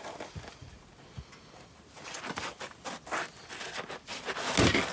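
A splitting axe strikes a log round once, a sharp crack about four and a half seconds in, followed by a few lighter knocks as the split wood falls. Before the strike there is shuffling of feet and light handling sounds.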